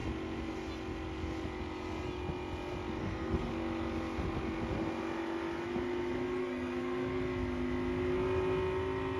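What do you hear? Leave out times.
Towing speedboat's engine running at a steady high speed, with rushing water and wind noise.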